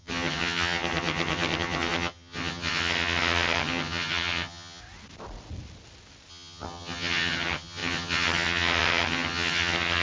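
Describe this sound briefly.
Battle sounds on an old film soundtrack: a dense crackle of rifle and machine-gun fire mixed with explosions. The noise breaks off and changes abruptly several times.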